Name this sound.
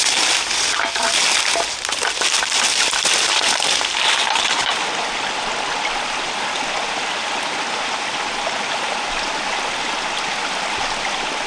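crackling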